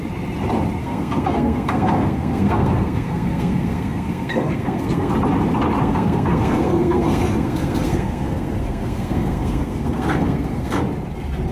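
Heavy diesel truck with a loaded lowboy trailer running under load as it drives over the steel deck grating onto a ferry ramp, a steady low rumble with a few knocks and clanks from the rig and the ramp plates.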